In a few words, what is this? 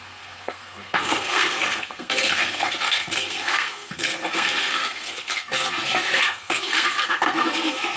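frying food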